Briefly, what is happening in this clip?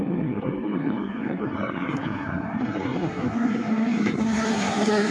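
Pack of racing pickup trucks approaching, their engines blending into a loud drone.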